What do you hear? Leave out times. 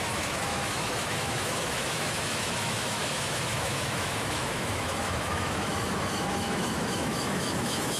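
Steady fairground din: the dragon roller coaster's train running along its steel track, mixed with crowd voices.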